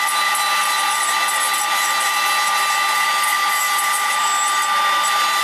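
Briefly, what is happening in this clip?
CNC router spindle running steadily with a high whine over a hiss as a 1/8-inch ball-nose bit makes the 3D finishing pass over a walnut blank, carving the hollow of a leaf-shaped bowl.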